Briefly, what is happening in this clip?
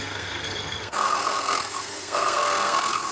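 Myford lathe running while turning an offset bar down to diameter.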